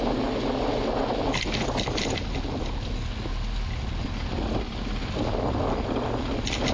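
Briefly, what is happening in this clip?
Steady wind noise rumbling on the microphone of a moving camera, with a few short clicks scattered through.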